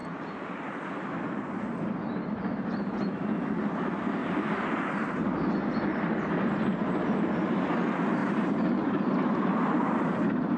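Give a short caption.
Two 0-6-0 pannier tank steam locomotives hauling a train, their rapid exhaust and running noise fading in and growing louder as they approach.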